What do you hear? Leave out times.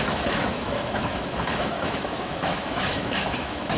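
Train wheels clicking over rail joints as railroad cars roll past.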